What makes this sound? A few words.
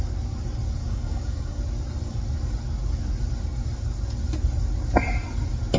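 glass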